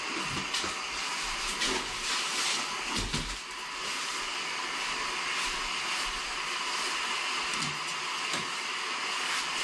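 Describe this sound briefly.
A steady mechanical whir like a running motor or fan, with a few short knocks and some rustling on top.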